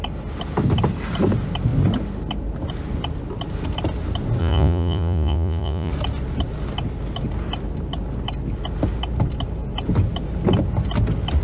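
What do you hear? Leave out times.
A car's turn-signal indicator ticking evenly over the low hum of the car's cabin, with a few low rumbles along the way.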